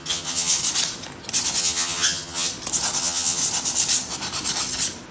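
Hand nail file scraping rapidly back and forth over a hard-set acrylic nail, starting about half a second in. The filing shows a product that sets very hard and is difficult to file, typical of MMA acrylic.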